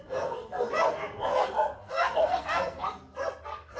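Five-week-old Rottweiler puppies barking and yipping, several short, high yaps a second in quick succession.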